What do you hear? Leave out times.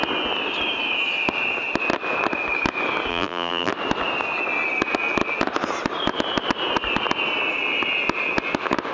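Fireworks display.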